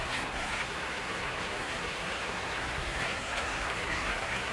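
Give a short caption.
Steady rushing of river water at a falls.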